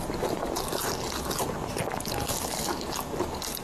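A person chewing and biting crunchy grilled food close to a clip-on microphone: a quick, irregular run of crisp crunches and wet mouth clicks, several a second.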